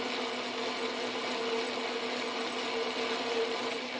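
Atlas metal lathe running with a steel shaft spinning in the chuck, a steady mechanical hum with a squeak. About four seconds in, the high thin tone cuts off and the running sound begins to die away as the lathe coasts down.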